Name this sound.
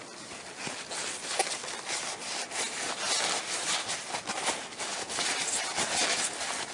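paper towel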